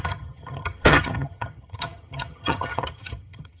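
Hand-cranked die-cutting and embossing machine rolling plates and a 3D embossing folder through, with clacks and clicks of the hard plastic plates: a sharp clack at the start, another about a second in, and lighter clicks around two to three seconds in.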